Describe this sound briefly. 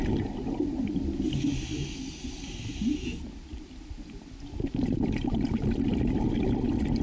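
Underwater sound from a scuba diver's camera.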